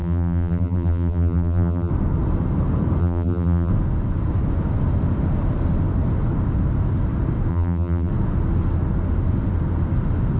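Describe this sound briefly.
Steady in-cabin road noise of a 2021 Perodua Ativa 1.0 turbo cruising on a highway: a low, even rumble from the tyres and road with the engine's hum beneath it.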